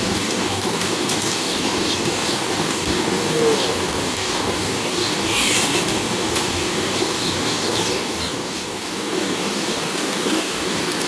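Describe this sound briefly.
Steady outdoor background hiss with a few brief bird chirps and occasional light clicks.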